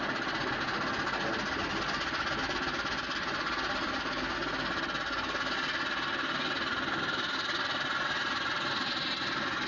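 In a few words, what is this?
rocket motor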